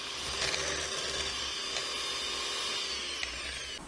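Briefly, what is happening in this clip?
Electric hand mixer whipping butter, sugar and egg at high speed.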